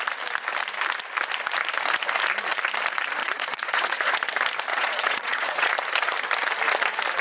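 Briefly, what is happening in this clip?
Audience applauding.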